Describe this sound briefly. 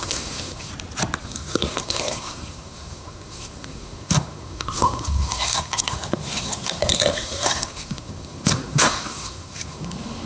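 Fingers pressing and squishing slime, making sharp wet pops and clicks as trapped air bursts.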